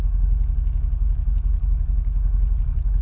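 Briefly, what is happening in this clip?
2011 Suzuki King Quad 750 ATV's single-cylinder engine running loud and steady at speed, heavy with deep low rumble.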